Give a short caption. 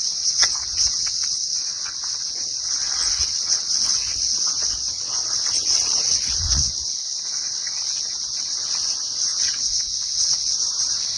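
A steady, high-pitched insect chorus, unbroken and constant, of the kind made by crickets.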